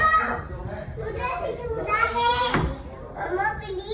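Young children's high-pitched voices: wordless babbling and short, rising and falling calls and squeals.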